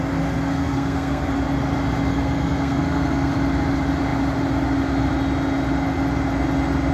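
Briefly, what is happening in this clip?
John Deere 2058 combine harvester cutting wheat: its diesel engine and threshing machinery running with a steady hum over a dense mechanical rush, growing gradually louder as the machine comes close and passes.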